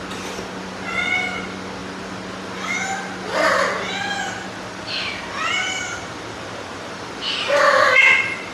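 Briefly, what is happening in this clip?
Kittens meowing repeatedly: about ten short, high-pitched meows, each rising and falling in pitch.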